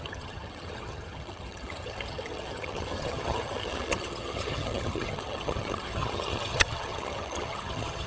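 Small waves lapping against shoreline rocks, with wind rumbling on the microphone and a single sharp click about six and a half seconds in.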